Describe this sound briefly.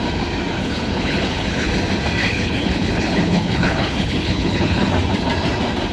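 An empty CSX coal train's hopper cars rolling past, a steady rumble of wheels on rail.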